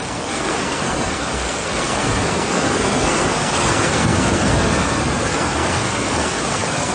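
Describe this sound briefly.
Sea surf washing against a breakwater.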